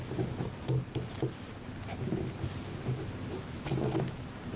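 Small clicks and taps of a metal crochet hook against the plastic pegs of a knitting loom as loops of yarn are lifted over the pegs: one sharp click about a second in, a few softer taps after it, and a short cluster near the end.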